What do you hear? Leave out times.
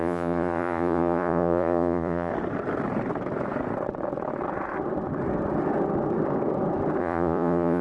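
Skateboard wheels rolling over rough asphalt, a steady gritty rumble.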